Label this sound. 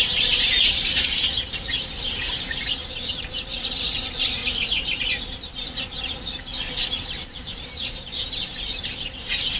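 birds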